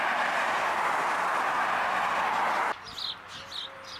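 A steady rushing noise that swells slightly and cuts off abruptly about two and a half seconds in. After the cut, small birds chirp in short high calls, with a few soft, low whistled notes.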